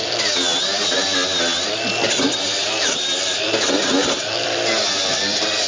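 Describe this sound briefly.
Corded angle grinder with a wire cup brush running under load as it scours old tar off a screw head on a steel roof panel. Its pitch wavers up and down as it is pressed onto the panel.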